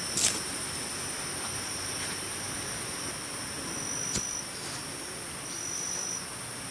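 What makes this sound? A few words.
knife whittling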